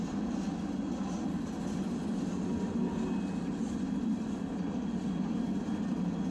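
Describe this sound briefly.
CSX freight train hopper cars rolling past on steel wheels, a steady, continuous noise of wheels on rail.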